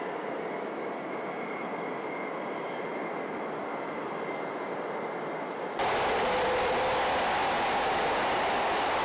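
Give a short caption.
EA-18G Growler's twin turbofan jet engines running at idle, a steady jet noise with a thin high whine.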